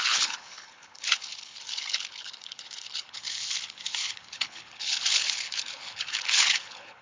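Plastic wrapping crinkling and rustling in short, irregular bursts as new telescoping tent poles are unwrapped from their clear plastic sleeves, with one sharp click about a second in.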